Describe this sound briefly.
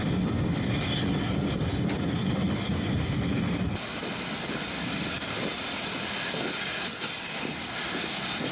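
Steam locomotive and its passenger train running, a loud continuous rush of exhaust and running noise.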